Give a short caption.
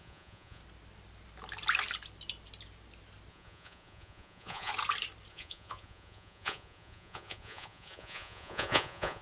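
Water splashing in a glass bowl as whole mushrooms are rubbed and washed by hand, in three short bursts.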